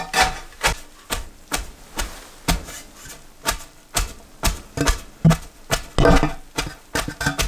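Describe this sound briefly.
Wooden batten tamping shredded white cabbage down into a sauerkraut fermenting crock.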